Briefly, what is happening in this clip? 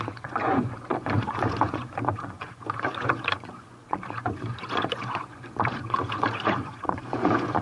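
Sea water splashing and rushing around a carbon kayak hull while it is paddled in waves.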